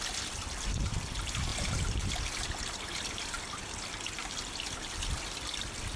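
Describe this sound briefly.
Wind buffeting the microphone in gusts.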